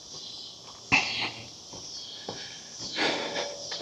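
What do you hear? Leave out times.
Steady chorus of insects in the trees, with a walker's breaths close to the microphone.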